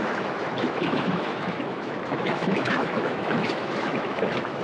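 River water rushing past and lapping against rocks: a steady, quiet wash with many small irregular splashes.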